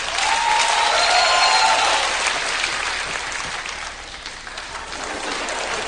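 Studio audience applauding, swelling briefly near the start and then slowly dying down.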